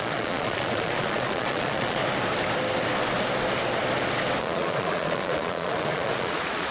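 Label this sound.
espresso machine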